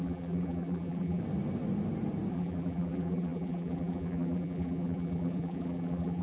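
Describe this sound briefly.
Steady low cabin roar of an Embraer ERJ-145LR regional jet on approach, heard from inside the passenger cabin: its rear-mounted turbofan engines and rushing airflow, unchanging throughout.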